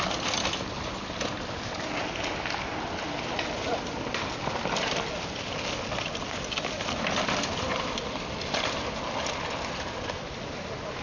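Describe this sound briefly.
Mountain bikes riding over dry fallen leaves on a dirt trail.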